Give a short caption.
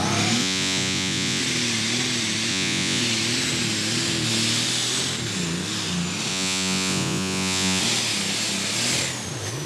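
Two pulling tractors making full-throttle runs one after the other.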